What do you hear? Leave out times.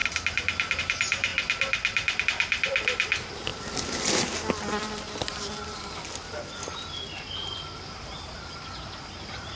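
Woodpecker tapping at a bamboo stem in scattered single sharp knocks, over a steady high insect drone.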